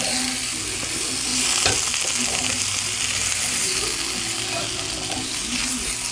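Potatoes frying in a pan, a steady, hissing sizzle.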